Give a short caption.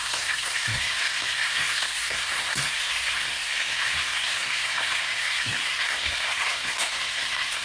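Chicken thighs sizzling steadily in hot fat in a frying pan.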